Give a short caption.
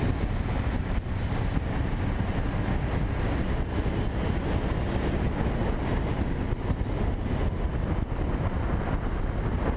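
Steady riding noise from a moving motorcycle: wind rushing over the microphone with the engine and road noise underneath.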